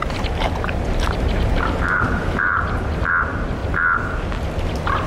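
Common raven croaking: four short, harsh calls in a quick even series about two seconds in, then a fainter fifth call near the end, over a low background.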